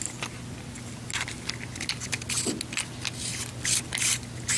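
AAA batteries being loaded into a cheap laser pointer's metal tube and the pointer handled and put back together: a string of sharp clicks and short scrapes, the sharpest about a second in.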